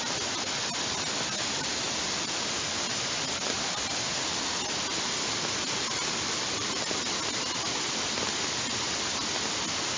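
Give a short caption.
Floodwater running over a paved path in heavy rain: a steady, even hiss.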